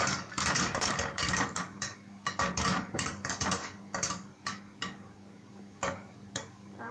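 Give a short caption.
Popcorn kernels popping in hot oil inside a covered stainless steel pot with a glass lid.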